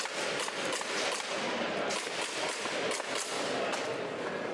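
Airsoft pistol firing a series of sharp shots in quick groups, over a steady background of hall noise.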